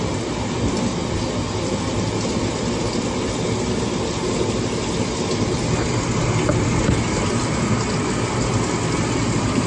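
Midea top-load washing machine filling for the rinse: water streaming steadily from the inlet into the drum onto the clothes, with a low steady hum and two short taps about seven seconds in.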